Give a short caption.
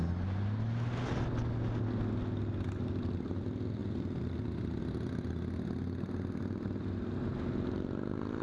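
Honda Valkyrie F6C's flat-six engine heard from the saddle at road speed.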